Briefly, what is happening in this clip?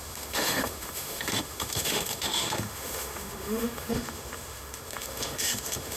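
Honeybees buzzing over an open hive, their hum coming and going. Scattered scraping and crumbling sounds come from sugar bricks being handled and laid on the wooden top bars.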